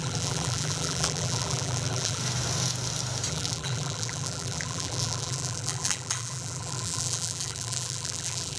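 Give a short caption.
Lobster meat and asparagus sizzling on a hot teppanyaki griddle: a steady frying hiss over a low steady hum, with a few sharp clicks.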